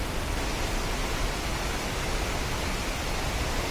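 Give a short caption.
Large waterfall in heavy spring flow: a steady roar of falling water.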